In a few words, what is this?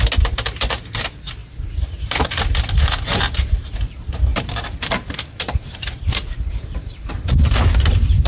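bamboo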